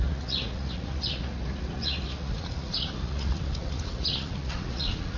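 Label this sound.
bird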